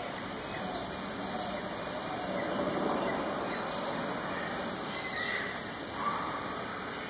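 Insects giving a continuous, steady high-pitched drone, with a few faint short chirps over it.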